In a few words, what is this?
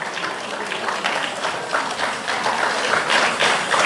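audience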